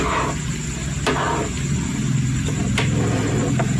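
Metal tongs clinking four times against a pot of fish cake soup as the skewers are moved, over a steady low rumble.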